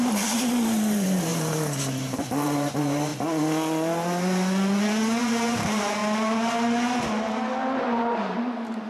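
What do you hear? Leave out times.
Racing sports-prototype engine revving up and falling back again and again through a cone slalom, with tyre squeal.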